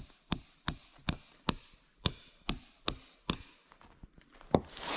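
Hammer driving a steel nail into a tree trunk, about nine steady blows at two to three a second, each with a metallic ring; the nail is being set as a climbing step. The hammering stops about three and a half seconds in, followed by one more knock and a short rustle.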